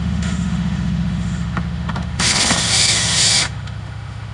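Cordless drill/driver backing screws out of a wooden frame joint. A short run of the motor ends just after the start, and a longer run of about a second and a half comes around two and a half seconds in.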